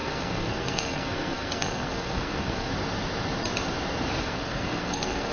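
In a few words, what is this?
computer mouse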